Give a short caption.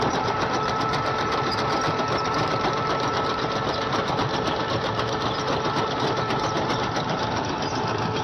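Heavy road-construction machinery running.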